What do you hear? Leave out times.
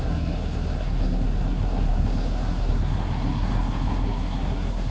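Large intercity tour coach's diesel engine running with a steady low drone as the bus drives slowly past close by and pulls away.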